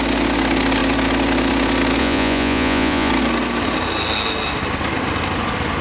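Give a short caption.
Portable band sawmill's 13.5 horsepower Briggs & Stratton gas engine running steadily.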